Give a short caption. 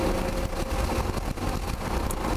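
Turbocharged BMW M3 straight-six heard from inside the cabin, accelerating hard on track.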